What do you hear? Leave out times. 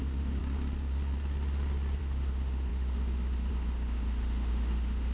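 1964 Volkswagen Type 2 Microbus's air-cooled flat-four engine pulling steadily uphill. Its exhaust note rises and eases gently in pitch a few times over a heavy, deep rumble.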